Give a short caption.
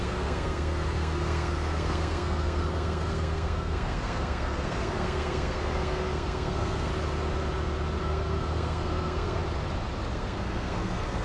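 Yamaha Aerox scooter's single-cylinder engine running under way, its steady hum shifting in pitch several times as the scooter speeds up and slows, with road and traffic noise around it.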